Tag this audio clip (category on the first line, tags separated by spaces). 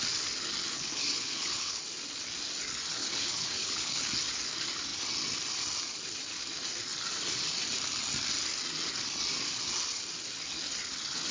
Sound effects > Objects / House appliances
toy train run